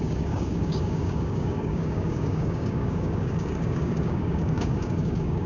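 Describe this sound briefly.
Steady low rumble of an airliner cabin in flight: engine and airflow noise.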